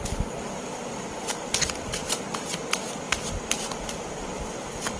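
A deck of tarot cards being shuffled by hand, an irregular run of sharp card snaps and flicks over a steady hiss.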